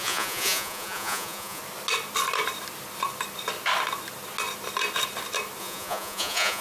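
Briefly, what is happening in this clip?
Handling clatter: light clicks, taps and short scrapes of a clear plastic sheet and a marker against a terracotta clay pot.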